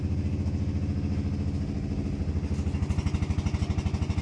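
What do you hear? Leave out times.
An engine running steadily.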